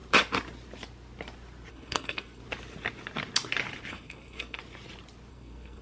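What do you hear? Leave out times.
Packaging of gel eye patches being handled and opened: a scattering of short clicks, taps and crinkles.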